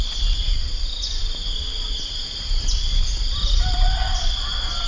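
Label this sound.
insects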